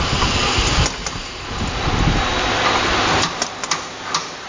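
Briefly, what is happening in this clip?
Pull-up diaper making machine running: a steady mechanical hum and hiss.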